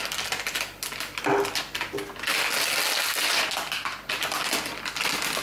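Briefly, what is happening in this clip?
Plastic Haribo Goldbears bags crinkling as they are shaken and emptied, with many small ticks of gummy bears dropping onto a tabletop. The rustling comes in bursts.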